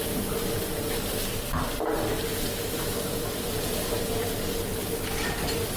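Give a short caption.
Stir-frying: cooked rice and diced vegetables sizzling in a hot oiled pan as they are stirred.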